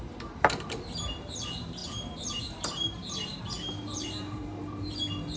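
La Marzocco espresso machine: a sharp metallic clack as the portafilter goes into the group head, a smaller click about two seconds later, then the pump starting with a steady hum about three and a half seconds in as the shot begins. Small birds chirp repeatedly throughout.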